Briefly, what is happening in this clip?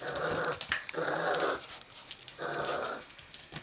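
Presa Canario puppies growling and yapping in play.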